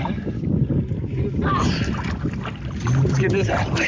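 Soft water splashing and lapping from a swimmer stroking through lake water beside a boat's hull, with faint voices.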